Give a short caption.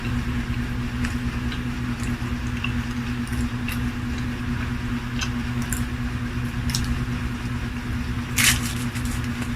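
A person chewing and eating pizza close to the microphone.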